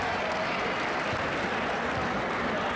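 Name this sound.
crowd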